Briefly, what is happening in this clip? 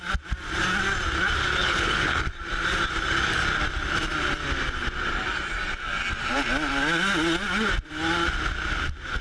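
2008 Yamaha YZ125's single-cylinder two-stroke engine ridden hard, revving up and falling off again and again as the throttle is worked. The sound drops out sharply for a moment a few times.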